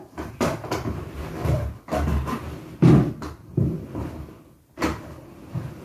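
Irregular thumps and knocks of a large plastic bucket bumping on a wooden floor as a child pushes and rocks it with another child sitting inside. The loudest thump comes about two and a half seconds in.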